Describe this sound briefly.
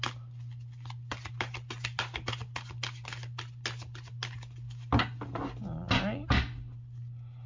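Tarot cards being shuffled by hand: long runs of quick flicking clicks.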